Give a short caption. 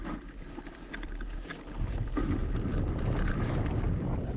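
Mountain bike riding down a dirt singletrack: tyres rolling over dirt and rocks, with wind noise on the microphone and frequent short knocks and rattles from bumps.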